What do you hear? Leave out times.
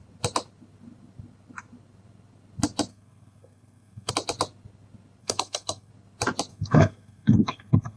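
Irregular sharp clicks of a computer mouse and keyboard, many in quick clusters of two to five, as when double-clicking and picking several files.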